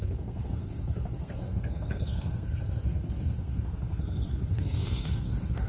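Outdoor forest ambience: faint short bird chirps repeating over a low steady rumble, with a brief loud knock just before the end.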